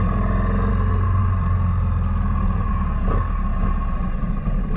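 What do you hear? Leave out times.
S&S V-twin engine of a 2003 Big Dog Bulldog chopper running under way, with wind rush.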